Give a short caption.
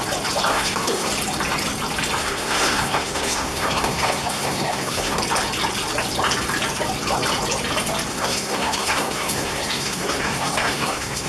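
Decorative rock water fountain: thin streams of water falling steadily and splashing into a shallow stone pool.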